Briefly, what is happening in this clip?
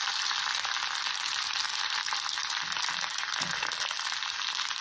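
Egg and shredded honey squash fritter frying in hot oil in a pan: a steady sizzle with fine, constant crackling, and a few faint low thuds.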